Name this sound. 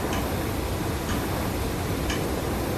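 clock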